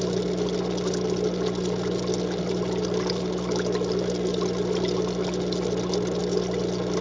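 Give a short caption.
Aquarium filter running: water trickling steadily over a low, constant hum.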